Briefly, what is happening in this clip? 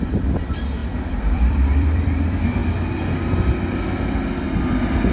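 Heavy diesel dump-truck engines working, a deep rumble that rises and falls with the revs.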